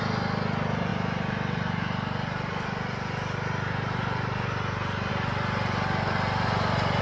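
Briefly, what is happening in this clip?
Ride-on lawn mower engine running steadily as the mower drives across the lawn.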